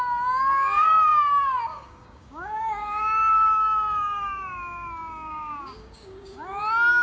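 Two domestic cats caterwauling at each other in a face-off: long, wavering yowls, three drawn-out calls of a few seconds each, with the voices overlapping at times. This is the warning yowl of a territorial standoff between cats.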